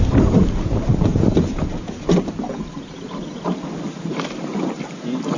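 Wind rumbling on the microphone, dropping away about halfway through, with a few sharp knocks and clicks.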